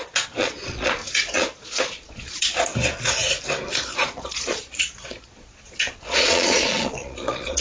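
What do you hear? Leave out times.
Close-miked eating sounds: fingers squishing rice and dal together on a plate.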